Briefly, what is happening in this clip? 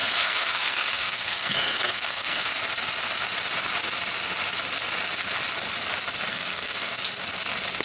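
Sauce-dipped potato tacos frying in hot oil in a nonstick pan: a loud sizzle starts suddenly as a taco goes into the oil.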